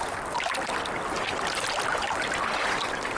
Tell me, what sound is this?
Gentle waves lapping against rocks on a lake in Eastern Washington.